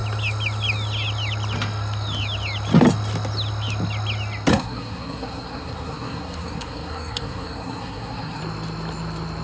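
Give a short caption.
Outdoor ambience.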